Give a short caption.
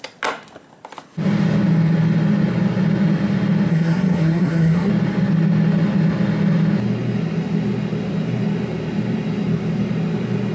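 A few sharp clicks of plastic parts being handled.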